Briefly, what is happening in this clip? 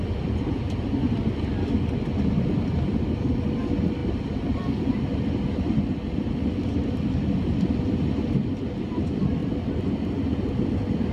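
Steady cabin noise of an Airbus A320 in flight, heard inside the cabin at a window seat over the wing: engine and rushing-air noise with a faint steady tone running through it.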